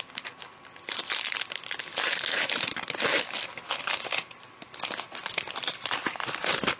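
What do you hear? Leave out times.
Foil wrapper of a Pokémon trading card booster pack being torn open and crinkled in the hands.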